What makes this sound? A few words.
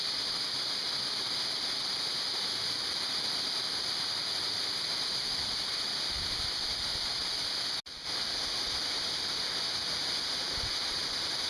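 waterfall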